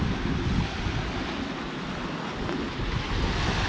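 Small waves washing onto a sandy beach and shallow water running, with wind rumbling on the microphone.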